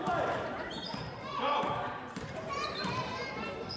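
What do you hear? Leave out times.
Basketball dribbled on a hardwood gym floor, among shouting voices of players and spectators, all echoing around the gymnasium.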